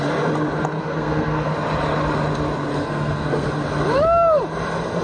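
A jet ski engine runs steadily, pumping water to a flyboard. About four seconds in, a short, loud tone rises and then falls in pitch.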